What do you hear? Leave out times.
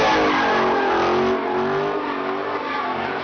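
A car drifting, its tyres squealing in long wavering wails over the running engine.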